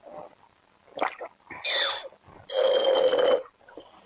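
Drink being sucked up through a straw: a few short soft sips, then a loud gurgling slurp near the middle and a longer, louder slurp of about a second with a steady buzzing pitch.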